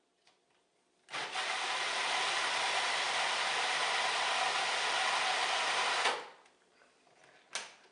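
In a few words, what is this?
food processor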